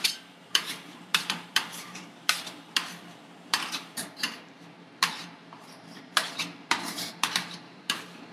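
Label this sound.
spatula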